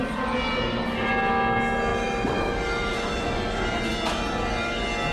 Parque do Bom Jesus, Portugal - Church bells playing - Church Bells Playing
Bells playing recorded inside the church of Bom Jesus de Braga Sanctuary, with people moving and whispering/talking. Recorded with a SD mixpre6 and a AT BP4025 XY stereo microphone.